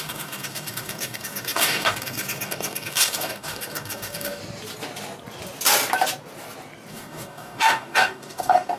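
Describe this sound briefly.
Rigid PVC pipes and fittings being handled and pushed together, giving scattered clicks and knocks, with a few louder knocks late on.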